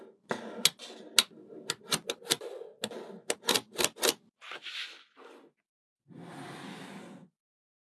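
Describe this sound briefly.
Small magnetic balls clicking and snapping against each other as they are pressed into rows and slabs by hand, in quick irregular runs of sharp clicks. A few longer noisy stretches break in.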